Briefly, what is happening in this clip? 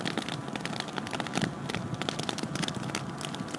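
Dry grass and brush crackling in a prescribed burn, a dense run of sharp pops and snaps over a faint steady hum.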